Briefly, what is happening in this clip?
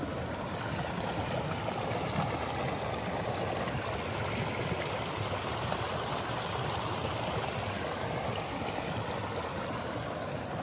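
Shallow rocky river flowing over stones.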